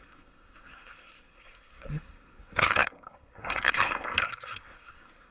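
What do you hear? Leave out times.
Water splashing and sloshing in irregular bursts.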